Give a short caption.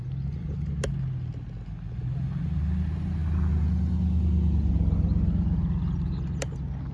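Lamborghini Urus twin-turbo V8 pulling away past at low speed.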